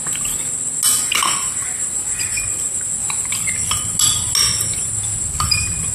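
Steel spoon stirring a thin starch-and-water slurry in a small glass bowl, clinking against the glass: about six sharp clinks at irregular intervals, with soft stirring between them.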